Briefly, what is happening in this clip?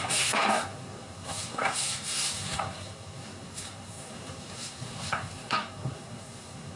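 Paper rustling and crinkling as an envelope is opened and a folded letter is unfolded by hand.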